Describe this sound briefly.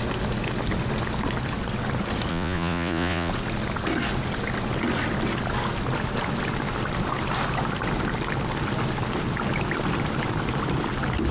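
Battered pork for tangsuyuk sizzling steadily in a deep fryer's hot oil.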